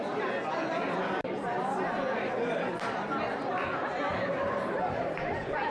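Crowd chatter: many people talking at once, overlapping so that no single voice stands out.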